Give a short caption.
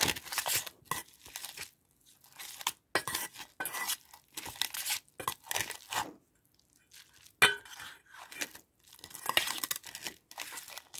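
A utensil scraping and clinking against a stainless steel pan while cooked instant noodles are tossed and stirred to mix in the seasoning, in quick, irregular strokes.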